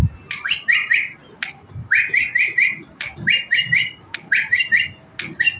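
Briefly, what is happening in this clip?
A man whistling the recall call for a hand-trained pigeon.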